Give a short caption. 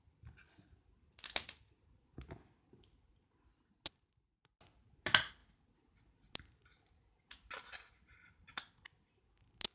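Red slime being kneaded, squeezed and poked between fingers, giving irregular sticky clicks and pops, some much louder than others.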